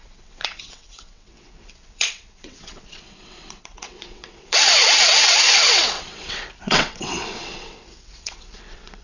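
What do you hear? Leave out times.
Black+Decker cordless drill/driver driving screws back into a motorcycle ignition switch housing.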